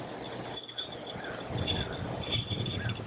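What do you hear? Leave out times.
Metal pole-mount straps and a steel mounting bracket clinking and rattling as they are handled and fitted together.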